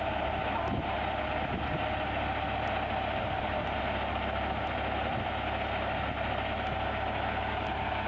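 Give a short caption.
Kenworth semi-truck's diesel engine idling steadily, a constant low rumble with a steady tone running over it.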